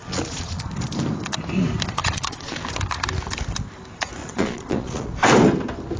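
Scattered clicks, scuffs and crunches of a person moving on gravel and handling a tractor's front end, then a short loud clunk about five and a half seconds in as the Kubota M6060's hood is pushed shut and latches onto the grill guard.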